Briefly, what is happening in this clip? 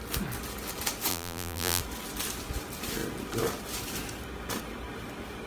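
Plastic shrink-wrap being picked at, torn and peeled off a cardboard Blu-ray box: faint crinkling and tearing with scattered sharp clicks and taps.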